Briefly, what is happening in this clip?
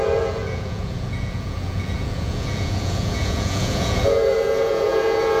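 Norfolk Southern diesel locomotive blowing its multi-chime air horn as it approaches a grade crossing.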